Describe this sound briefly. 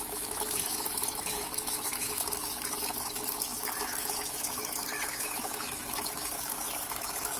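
Water in a small homemade fountain splashing and trickling steadily as several streams pour from cut plastic-bottle spouts into a shallow pool.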